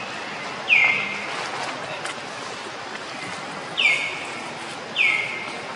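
A bird calls three times, about a second in, at four seconds and just after five: each call is a sharp note that falls in pitch and then holds briefly. A steady outdoor hiss runs beneath.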